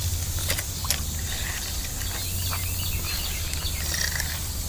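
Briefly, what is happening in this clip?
Handling and wind rumble on a GoPro microphone while a spinning reel is worked during a lure retrieve, with a couple of sharp clicks and faint short chirps.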